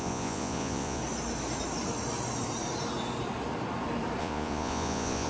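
A train running on rails: a steady rumbling run with a few held whining tones over it.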